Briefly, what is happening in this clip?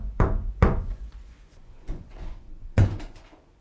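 Three quick knocks on a door.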